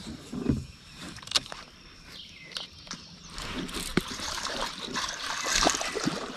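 A fishing reel being cranked in with scattered clicks as a hooked bass is brought to the kayak, the fish splashing at the surface about five and a half seconds in.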